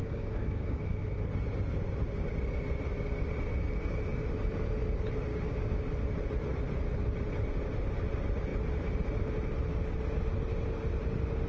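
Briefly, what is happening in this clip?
Suzuki SV650S V-twin motorcycle engine running at a steady cruise, with heavy wind rush on the microphone. The engine note holds steady.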